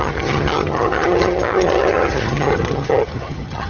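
A dog panting in quick, even breaths, about three a second. Under the first two seconds a faint droning tone slowly rises in pitch.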